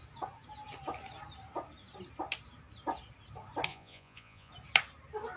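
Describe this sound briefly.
Chickens clucking.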